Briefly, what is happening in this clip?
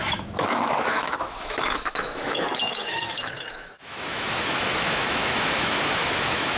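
A quick run of sharp metallic clinks and knocks, some of them ringing.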